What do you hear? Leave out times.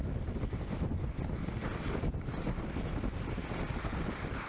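Alpine skis sliding and scraping over wet snow with a steady hiss, while wind buffets the body-worn camera's microphone at speed.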